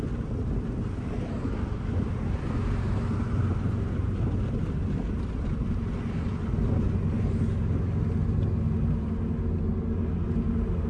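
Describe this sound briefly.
The flat-four boxer engine of a Toyota GR86/Subaru BRZ, fitted with unequal-length Tomei headers and running catless, gives its uneven boxer rumble under hard acceleration.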